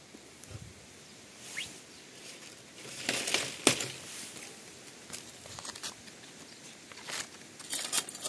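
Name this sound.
rustling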